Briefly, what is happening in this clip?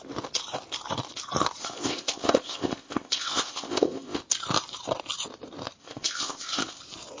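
Freezer frost bitten and chewed close to the microphone: a dense run of crisp crunches.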